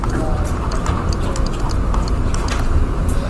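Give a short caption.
Pen tip ticking and tapping against a writing screen during handwriting, an irregular scatter of light clicks over a steady low room rumble.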